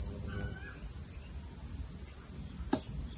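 A steady, high-pitched chorus of summer insects, unbroken throughout, over a faint low rumble, with one faint click about two and a half seconds in.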